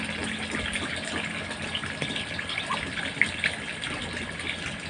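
Muscovy ducklings peeping, short high calls scattered irregularly throughout, over a faint steady hiss.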